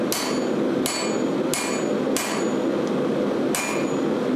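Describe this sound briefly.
Hammer blows on a red-hot steel bar against an anvil, each with a short metallic ring. The blows come in short irregular runs.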